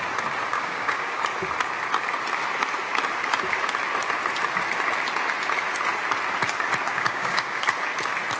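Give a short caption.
Audience applauding steadily.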